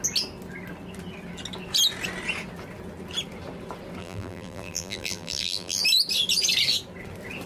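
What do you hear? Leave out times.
A flock of lovebirds calling with shrill, high-pitched chirps in short bursts.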